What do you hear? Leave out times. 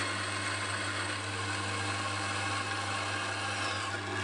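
A metal-cutting bandsaw runs steadily with a strong low hum as it cuts an aluminium bar.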